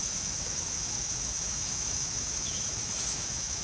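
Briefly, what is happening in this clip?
Steady, high-pitched insect chirring over a faint low rumble, with a few short high chirps scattered through.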